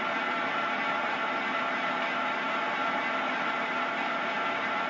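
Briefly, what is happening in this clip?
Barber-Colman 16-16 gear hobber running under power: a steady machine drone with several fixed whining tones.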